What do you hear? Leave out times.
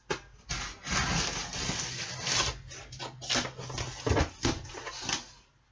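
A knife slitting the packing tape on a cardboard box: scraping and rustling of tape and cardboard.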